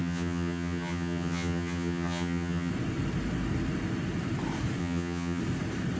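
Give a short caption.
Steady low rumble of a car heard from inside the cabin, its engine running, with a few faint clicks.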